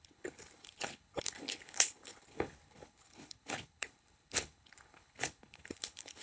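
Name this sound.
slime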